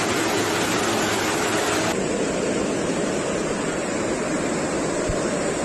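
Muddy floodwater rushing in a flash-flood torrent, a steady roar of water. About two seconds in it changes abruptly to a duller rush, with a brief low thump near the end.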